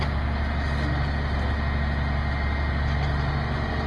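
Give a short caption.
Engine of a truck-mounted crane running steadily with a low, even drone while it lifts a 15-ton rooftop HVAC unit.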